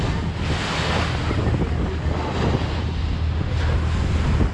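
Wind buffeting the microphone over the rushing wake of a moving passenger ferry, with a steady low drone of the boat's engines underneath.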